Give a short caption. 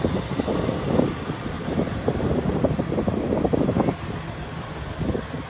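Transport for Wales diesel multiple unit, a Class 150 with a Class 143 Pacer at the rear, running past and pulling away: engine and wheel-on-rail rumble.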